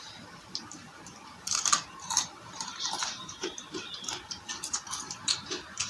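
Close-miked chewing of crunchy battered fried food, with irregular crackly clicks that start about one and a half seconds in.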